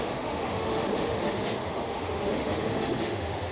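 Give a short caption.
Indian Railways express train hauled by a WAP-4 electric locomotive passing through at speed.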